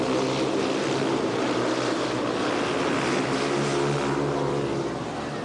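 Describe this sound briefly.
Several speedway motorcycles' single-cylinder methanol engines running and revving together.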